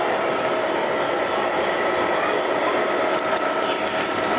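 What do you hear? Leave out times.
Lionel model trains running on the layout: a steady mechanical clatter of wheels and gearing on the track, with a constant hum.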